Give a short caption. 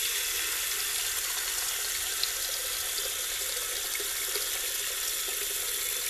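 Bathroom tap running into a washbasin, filling it with water.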